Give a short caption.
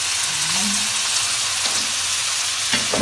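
Raw chicken pieces and diced vegetables sizzling in oil in a stainless steel pan: a steady frying hiss.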